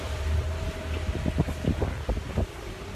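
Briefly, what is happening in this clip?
Motorboat engine running steadily under way, with wind buffeting the microphone.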